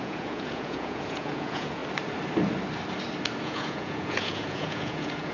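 Hands handling rolled paper tissue and paper tape: a few light rustles and short clicks over a steady room hum.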